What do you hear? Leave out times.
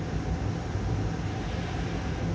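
Hot air rework station blowing a steady hiss of air with a faint whine, heating a small surface-mount chip on a graphics card until its solder melts for removal.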